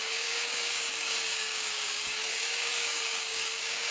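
Angle grinder with a flap disc running steadily, sanding the paint off a steel bar down to bare metal to prepare it for welding. A steady grinding hiss with an even motor whine under it.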